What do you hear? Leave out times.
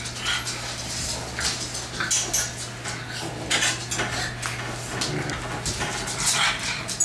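A bloodhound puppy and pugs playing on a hardwood floor: nails clicking and small clattering sounds.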